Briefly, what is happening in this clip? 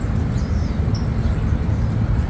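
Outdoor background of a steady low rumble with scattered short bird chirps.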